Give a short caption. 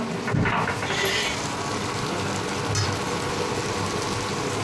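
Sliced onions sizzling as they fry in oil in a nonstick pan, with scrapes and clinks of a steel spatula stirring them.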